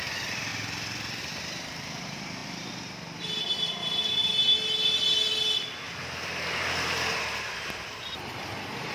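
Hero Honda Splendor single-cylinder engine idling steadily through an aftermarket slip-on exhaust. About three and a half seconds in, a high steady tone sounds over it for about two and a half seconds.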